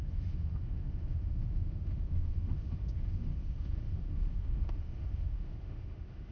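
Car driving slowly over a gravel lot, heard from inside the cabin: a steady low rumble of tyres and engine that eases off near the end.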